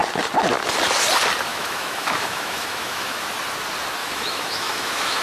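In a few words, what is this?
river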